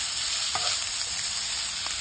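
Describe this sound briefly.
Shimeji mushroom, onion and green chili stir-fry sizzling steadily in a non-stick wok while a spatula stirs it, with scattered light clicks of the spatula against the pan.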